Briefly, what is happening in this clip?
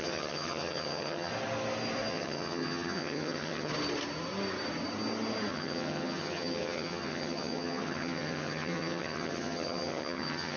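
Commercial upright vacuum cleaner running on low-pile carpet, with a steady high whine over a motor hum that rises and falls as it is pushed back and forth.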